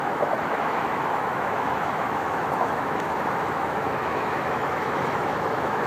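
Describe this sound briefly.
Steady outdoor background noise, an even hiss with no distinct events apart from a faint tick or two.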